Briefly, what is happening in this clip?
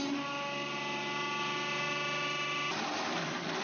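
A leather clicker cutting press runs with a steady machine hum.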